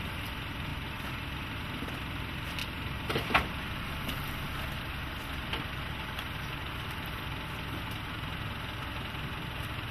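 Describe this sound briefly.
A car engine running steadily at low revs.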